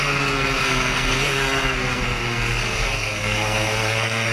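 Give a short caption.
Racing kart engine heard onboard at full race pace, its revs climbing along the straights and dropping away into the corners several times.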